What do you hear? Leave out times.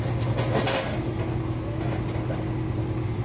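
Sumitomo 490 excavator's diesel engine running steadily, heard from inside the cab.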